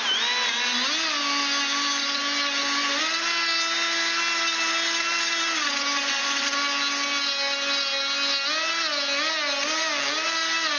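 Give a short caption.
DeWalt 20V cordless die grinder spinning a round Kutzall burr into dry apple wood, a high steady whine whose pitch wavers and dips as the burr bites.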